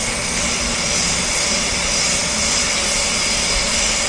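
Steady, faint hiss of a DeVilbiss GTI Pro HVLP spray gun spraying solvent basecoat in a spray booth, mixed with the booth's moving air.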